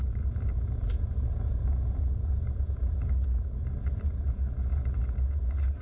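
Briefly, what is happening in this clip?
Cessna 172's four-cylinder air-cooled piston engine and propeller running steadily as the plane rolls along the runway: a loud, low rumble with a steady hiss of rushing air over it.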